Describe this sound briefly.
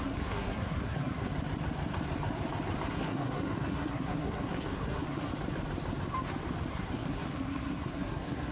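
Small engine idling steadily with a fast, even pulse.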